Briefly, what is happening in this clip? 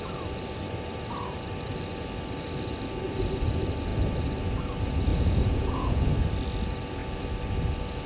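Night insect chorus: a fast, even high-pitched trill runs on.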